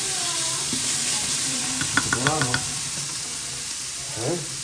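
Diced onion sizzling in a stainless steel frying pan while a spatula stirs it. A few sharp clicks come a little over two seconds in.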